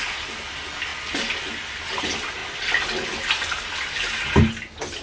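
Water running steadily from a tap, with a single knock about four seconds in.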